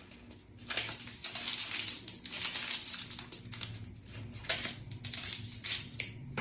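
Small plastic zip bags of diamond painting drills being handled: light, irregular crinkling with small clicks.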